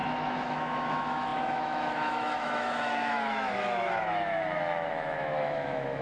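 High-performance race boat engine running flat out in a high, steady whine. About halfway through it slides steadily lower in pitch as the boat speeds past and away.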